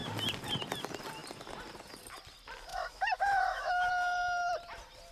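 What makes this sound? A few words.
rooster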